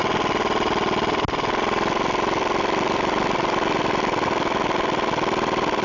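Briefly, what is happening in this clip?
Air impact wrench hammering continuously on the forcing screw of a jaw-type bearing puller, a loud, rapid, steady rattle, as it draws a ball bearing off the shaft of an electric pump motor.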